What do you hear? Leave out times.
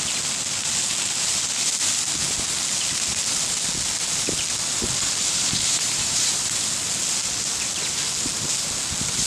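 Diced onion and bacon sizzling on a steel griddle plate over a campfire, a steady high hiss.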